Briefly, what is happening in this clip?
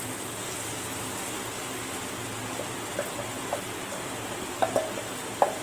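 Onion-tomato masala frying in a nonstick kadai with a faint, steady sizzle.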